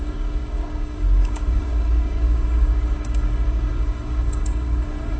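Computer mouse clicking: three quick double clicks about a second and a half apart, over a low steady electrical hum.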